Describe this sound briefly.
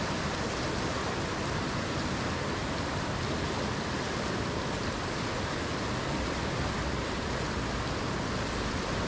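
River rapids: fast water rushing over and around boulders, a steady white-water rush.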